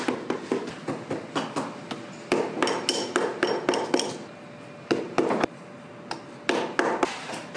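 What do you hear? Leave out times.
Bootmaker's lasting hammer tapping tacks through a leather boot upper into the last around the toe, in quick runs of light strikes separated by short pauses.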